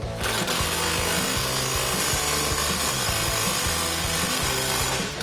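Milwaukee cordless impact wrench hammering a nut down onto the bolt through the rear track bar bracket. It starts under half a second in and stops shortly before the end.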